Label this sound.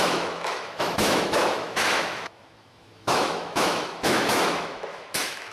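gunshot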